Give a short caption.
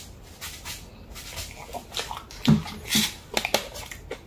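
Close-miked eating of jajangmyeon (black-bean-sauce noodles): slurping noodles and chewing, heard as rapid, irregular mouth clicks and smacks that come in clusters.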